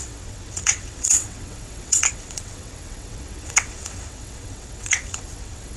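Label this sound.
lip gloss tube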